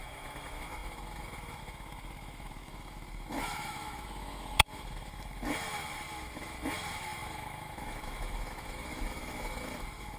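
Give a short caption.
Dirt bike engine running and revving up and down as it is ridden over rough trail, with clatter from the bike.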